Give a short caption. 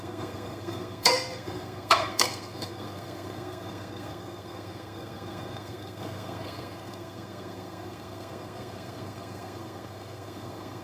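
Pork braising in soy sauce in a pan, sizzling steadily.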